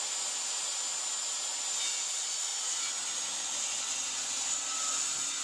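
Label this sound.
circular saw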